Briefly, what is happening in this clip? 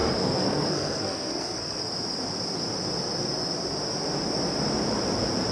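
Steady rush of sea surf and breeze.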